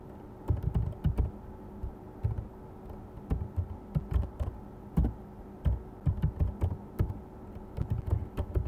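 Typing on a computer keyboard: irregular keystroke clicks in quick runs with short pauses, over a faint steady hum.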